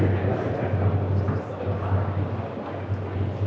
Soundscapes > Indoors
a recording from the top of a large shopping center. with lots of people moving around in the distance and foreground
people, general-noise